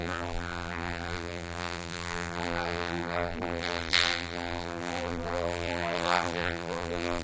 Jingmei St., Wenshan Dist. 台北市 - Traditional markets